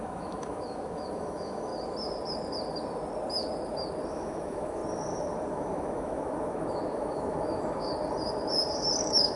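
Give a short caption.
A flock of birds calling in short, high chirping trills as they fly.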